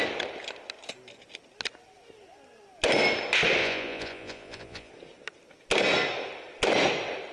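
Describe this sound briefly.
Revolver shots fired in quick strings, heard close and loud from the shooter's own hat-mounted camera.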